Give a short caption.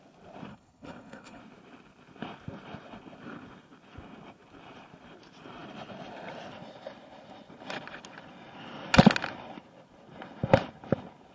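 Handling noise in an aluminum jon boat: scattered clicks and knocks of hands and fishing gear against the boat.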